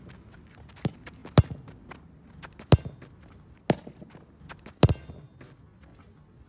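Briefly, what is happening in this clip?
A soccer ball being struck hard in no-spin knuckleball kicks, smacking against a concrete wall and bouncing on the pavement: a string of sharp thuds, about nine in all.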